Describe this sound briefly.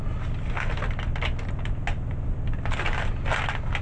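Hands moving soap donuts about on a parchment-lined baking sheet: scattered soft taps and parchment-paper crinkles, some in quick clusters, over a steady low hum.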